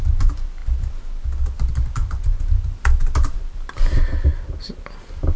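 Typing on a computer keyboard: irregular keystroke clicks with dull thumps, stopping shortly before the end.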